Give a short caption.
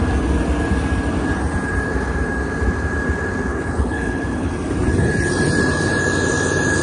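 The Stub truck's turbo-diesel engine running as the truck drives along a snowy trail: a steady engine rumble with a steady high whine through it, picked up by a camera outside the cab.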